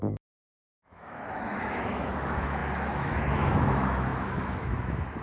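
Road traffic noise with a low vehicle rumble. It fades in about a second in after a short silence, builds to a peak and fades away near the end.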